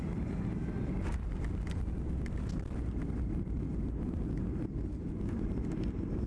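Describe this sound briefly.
Cabin noise of a Boeing 737 airliner landing: the steady, loud rumble of engines and airflow heard through the fuselage.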